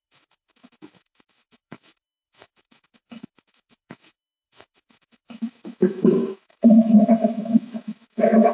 Tündern, Hameln, Germany Underwater Sounds Weser Lakes - UNDERWATER SOUNDS (Lakes at the Wesser)
Sounds underwater at the lake along the Weser river in Hameln, recorded with Underwater camera and microphones for underwater sound recordings. Recording took place in July 2017.